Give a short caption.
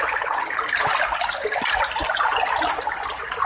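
Shallow rocky stream trickling and splashing as people wade through it.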